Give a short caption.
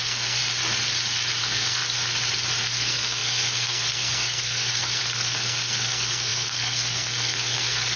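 Chicken breasts searing in an oiled grill pan, sizzling steadily.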